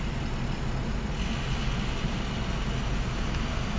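Steady low engine and road rumble heard from inside a car's cabin while it drives along a city street.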